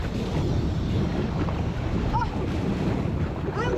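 Water rushing and splashing around a round inflatable raft as it slides down a water slide flume, with wind buffeting the camera microphone. A brief voice cuts in about two and a half seconds in.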